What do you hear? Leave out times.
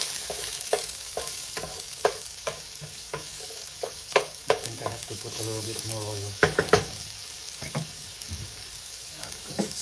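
Chopped onion and garlic sizzling in a nonstick frying pan. A wooden spoon stirs them, knocking and scraping against the pan in many sharp taps.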